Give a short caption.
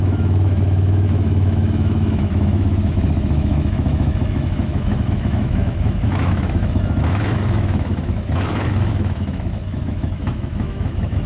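1993 Harley-Davidson FXR Super Glide's S&S 111-cubic-inch V-twin, breathing through a Supertrapp 2-into-1 exhaust, starts abruptly and runs loud.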